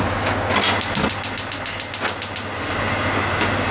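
Gas stove igniter clicking rapidly and evenly, about seven clicks a second for nearly two seconds. The burner then catches and settles into a steady hiss.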